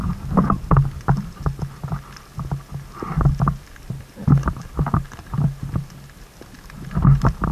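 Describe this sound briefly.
Underwater handling noise.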